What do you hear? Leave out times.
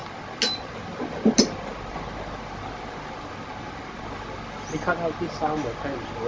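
Yonex BG66 badminton string being woven by hand through a racket's strings and frame on a stringing machine: clusters of short clicks and rasps as the string is pulled through.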